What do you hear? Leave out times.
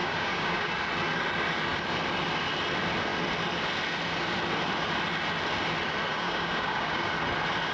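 Jet engines of a Boeing 737 airliner running steadily while it taxis, a high whine over a constant rush.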